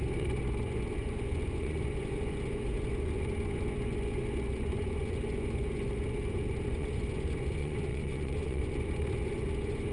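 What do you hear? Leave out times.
1974 Cessna 172's four-cylinder Lycoming engine and propeller droning steadily in level flight, heard inside the cockpit.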